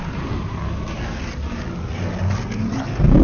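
A sheet of paper being slowly torn into a long strip right at the microphone, a continuous rumbling, crackly rip that swells and then stops abruptly near the end as the strip comes free.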